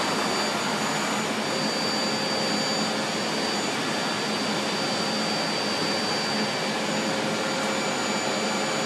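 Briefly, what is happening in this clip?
Olive-processing machinery running: the olive hopper and cleated elevator conveyor feeding the press, giving a loud, steady whirring hum with several steady whines on top.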